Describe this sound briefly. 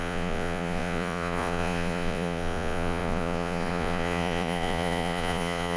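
Meijo Line subway train, a Nagoya 2000 series, running into an underground station with a steady rumble of wheels on rail.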